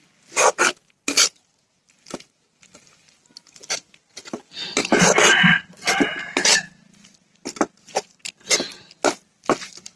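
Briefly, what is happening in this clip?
Steel spatula scraping and knocking against a steel kadhai as vegetables are stirred, in short, irregular strokes.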